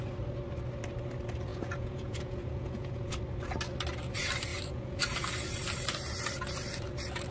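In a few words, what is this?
spray paint can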